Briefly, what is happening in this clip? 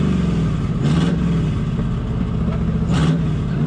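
TJ Jeep Wrangler's carbureted engine revving up and down in repeated surges under load as it crawls up a rocky ledge, with several brief sharp noises along the way.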